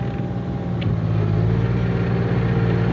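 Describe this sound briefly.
Bulldozer engine running under steady load while clearing topsoil, with a steady whine above the engine note.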